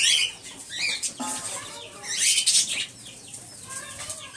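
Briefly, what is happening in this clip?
Budgerigars chirping in many short, quick calls, with wings flapping now and then.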